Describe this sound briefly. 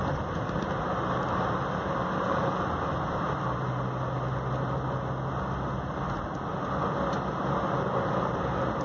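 Car engine and tyre noise heard from inside the cabin while driving at steady speed: a continuous low hum over road hiss.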